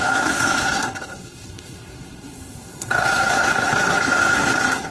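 Airbrush spraying paint with its small compressor running: a steady motor hum under a hiss of air, in two bursts, a short one at the start and a longer one of about two seconds starting just past the middle, with near-quiet between them.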